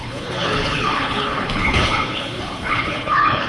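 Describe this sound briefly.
A small audience of adults and children chattering and calling out over one another; no single voice stands out.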